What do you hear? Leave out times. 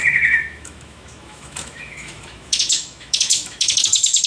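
Ciblek gunung, a prinia, singing loudly in repeated short bursts. Each burst is a rapid, very high buzzing rattle ending in quick rising whistles, and a few lower chattering trills come between the bursts.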